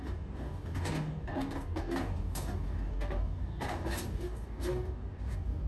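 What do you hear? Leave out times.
Stainless steel chimney pipe being fitted onto a brick oven: metal clanks, scrapes and clicks in irregular bunches, over a steady low rumble.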